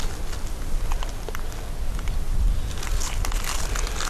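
Wind buffeting the microphone: an uneven low rumble, with faint scattered clicks and crackles.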